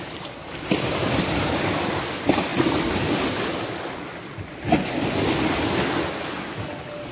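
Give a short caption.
Waves rushing and splashing in an artificial wave pool.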